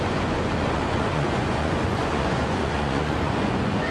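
Steady rumble of road traffic, with a brief higher hiss near the end.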